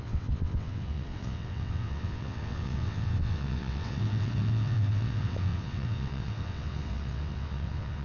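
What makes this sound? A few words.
traffic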